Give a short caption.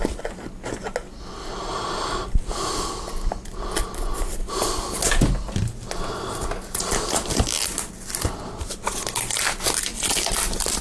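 Thick plastic shrink-wrap film being slit with a knife and peeled off a small cardboard box: scattered scratching and clicks.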